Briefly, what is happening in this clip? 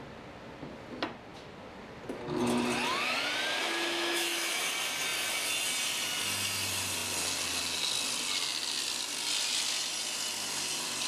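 A few light knocks as a board is set against the fence.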